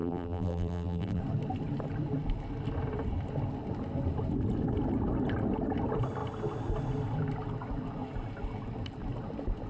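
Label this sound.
scuba bubbles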